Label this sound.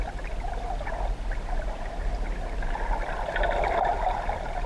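water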